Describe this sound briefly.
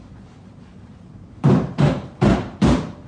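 Two runs of sharp knocks on a hard surface.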